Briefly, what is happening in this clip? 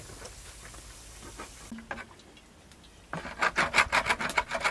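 A metal spoon scraping rapidly around the inside of a plastic basin with a little watery residue in it.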